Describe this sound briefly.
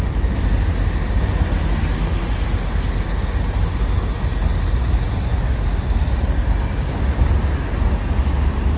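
Road traffic close alongside: a steady low rumble of trucks, vans and cars running on the road.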